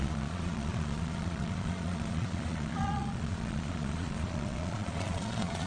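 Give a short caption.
Car engine running at a steady speed with road and wind noise, heard from inside the moving car's cabin; the engine holds one constant pitch, with no revving.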